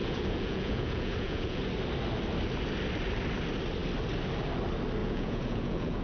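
Steady rolling rumble of a Max 4 Pro hub-motor electric skateboard's wheels on street pavement at cruising speed, heard close up from a camera mounted on the deck, with no break or change.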